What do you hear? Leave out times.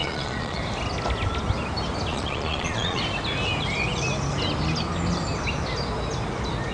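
Several songbirds singing and calling at once, a busy mix of short chirps and trills.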